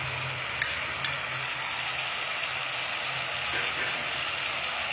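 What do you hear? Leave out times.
Chopped-onion masala with Kashmiri red chili powder frying in oil in a pan: a steady sizzle.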